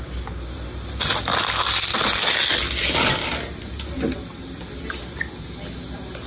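Foil wrapper of a Pokémon booster pack crinkling and tearing for about two seconds, starting about a second in. A sharp click comes at the very start.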